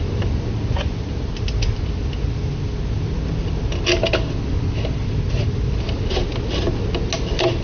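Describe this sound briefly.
Scattered light clicks, taps and rustles of handling, with a few sharper knocks, over a low hum.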